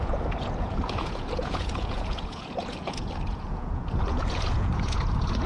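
Light water splashing and scattered small knocks over a low wind rumble on the microphone, as a freshly caught trout is handled at the water's edge.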